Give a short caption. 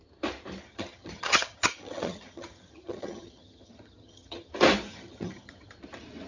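Irregular metallic clicks and clacks of a Lebel Mle 1886 M93 rifle's bolt action being handled and worked by hand, with short gaps between the louder clacks.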